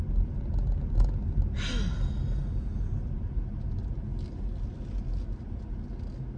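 Car driving, with a steady low road rumble. A brief hiss cuts in about one and a half seconds in.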